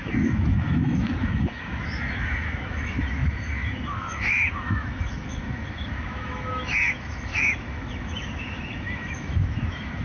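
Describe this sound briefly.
Crows cawing: several short harsh caws spaced out.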